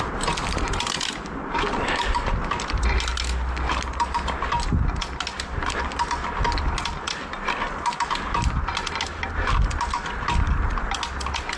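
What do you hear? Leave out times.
Rope block and tackle being hauled tight by hand to pull a tree over: a continuous run of clicking and rattling from the rope and pulleys, with heavy, laboured breathing from the worker. A low rumble comes and goes under it.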